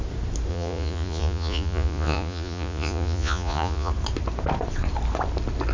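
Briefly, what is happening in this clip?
Close-miked mouth sounds of eating ice cream: wet smacks and small irregular clicks as a spoonful of rainbow sherbet is worked in the mouth and swallowed.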